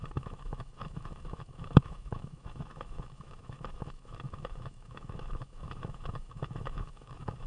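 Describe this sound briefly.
Rumbling, rattling handling noise from an action camera strapped to a running dog's vest, jostled with every stride, with a few sharp knocks from the mount.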